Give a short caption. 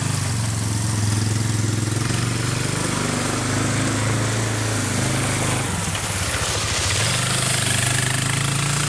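Four-wheeler (ATV) engine running as it is ridden.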